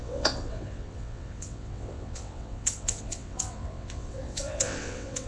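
Irregular sharp clicks close to the microphone: one about half a second in, then about a dozen more, coming faster in the second half, over a faint low hum.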